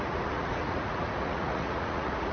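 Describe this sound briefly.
Steady rushing of a river, an even noise with no break.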